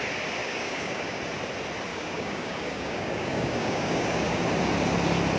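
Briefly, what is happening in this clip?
Sea surf breaking on a sandy beach, a steady rush of waves with wind on the microphone.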